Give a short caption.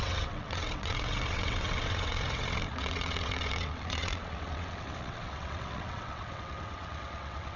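Belarus 800 tractor's diesel engine running steadily under load while pushing soil with a front blade.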